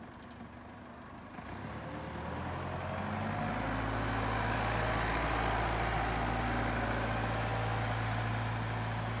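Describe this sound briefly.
Kalmar LMV 3-500 forklift's engine idling.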